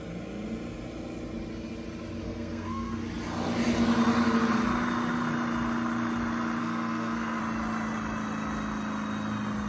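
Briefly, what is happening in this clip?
Mud truck engine held at steady high revs, a constant drone. Over it.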